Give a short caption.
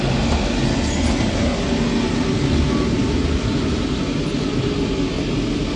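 Diesel engine of a Mahindra G75 motor grader running steadily under work, a loud low rumble.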